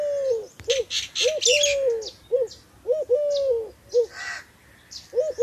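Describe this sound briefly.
Birds calling: one bird repeats a low, cooing call in a long series of arched notes while smaller birds chirp at a higher pitch.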